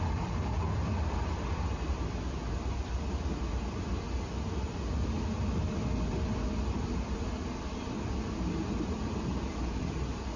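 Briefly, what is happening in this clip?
Ride noise inside the passenger cabin of a 2023 Siemens LRV4 light rail car travelling along the track.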